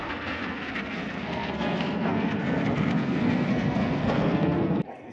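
Red Arrows BAE Hawk T1 jet passing overhead, its Adour turbofan giving a loud, steady roar that cuts off abruptly near the end.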